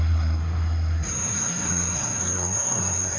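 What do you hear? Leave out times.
Diesel engines of loaded Hino trucks passing close by on a hill road.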